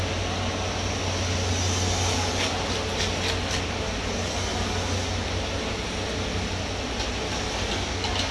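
Steady low machine hum over a constant background noise, with a few short clicks and knocks scattered through it. The hum eases off about three and a half seconds in.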